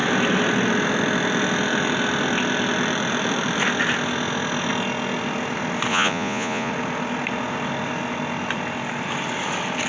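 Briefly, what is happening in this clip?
G scale model train running along its track, a steady motor-and-wheel hum that fades gradually as it moves off.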